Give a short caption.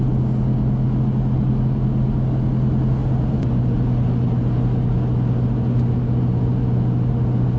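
Vehicle at highway speed heard from inside the cab.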